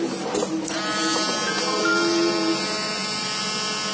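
Handheld mini electric grinder (rotary engraving tool) running with no load, a steady high-pitched motor whine. It dies down at the start, clicks back on about a second in, then is switched off near the end.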